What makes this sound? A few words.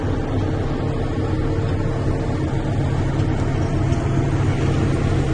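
tractor engine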